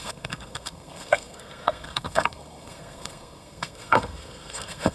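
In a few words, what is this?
saw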